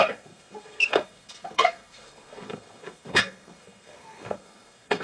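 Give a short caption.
Quarter-inch Allen wrench turning out a pinball machine's back box hinge bolt: irregular metallic clicks, clinks and scrapes as the key turns and is repositioned, with now and then a brief ringing ping.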